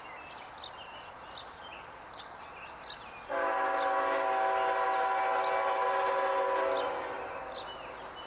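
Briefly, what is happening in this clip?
Horn of Norfolk Southern ET44AC locomotive 3600 sounding from a distance as the train approaches. It sounds a chord of several notes.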